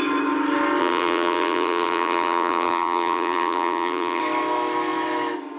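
Steam whistle of the small replica Civil War-era locomotive Edison, sounding one long, steady blast that stops about five and a half seconds in.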